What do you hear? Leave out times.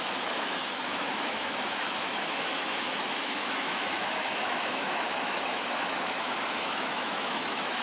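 Freight train hauled by an EU07 electric locomotive and a 6Dh-1 diesel locomotive approaching and passing.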